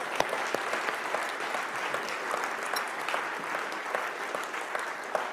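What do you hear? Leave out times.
An audience applauding.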